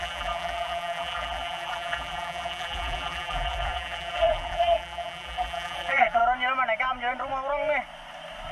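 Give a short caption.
Fire hose nozzle spraying water, a loud steady hiss.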